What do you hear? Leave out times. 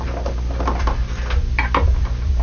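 Screwdriver turning a screw that fastens a plug-in transformer to a wall-outlet faceplate: small, irregular ticks and clicks over a steady low hum.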